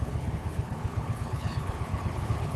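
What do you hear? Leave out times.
Maxxi Bimo crawler rice combine harvester's diesel engine running steadily at close range.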